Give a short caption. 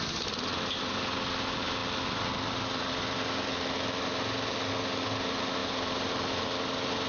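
Craftsman mulching push mower engine running at a steady speed.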